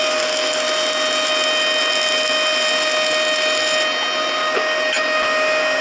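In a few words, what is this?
welding arc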